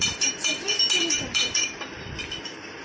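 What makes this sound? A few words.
spoon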